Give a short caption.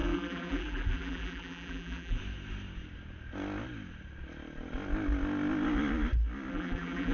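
Motocross bike engine revving up and down again and again as the throttle opens and closes.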